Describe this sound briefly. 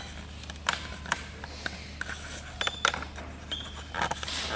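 Dry-erase marker drawing on a whiteboard: short high squeaks from the tip, sharp taps as it meets the board, and scratchy strokes, over a steady low hum.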